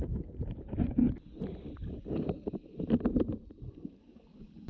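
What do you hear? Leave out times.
Splashing water as the face and camera dip under the sea surface.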